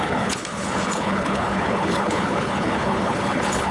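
A few light clicks and knocks from a metal double bass drum pedal being moved and handled, over a steady hum and noise.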